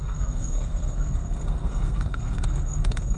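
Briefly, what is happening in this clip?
A car driving slowly, heard from inside the cabin: a steady low rumble of engine and tyres.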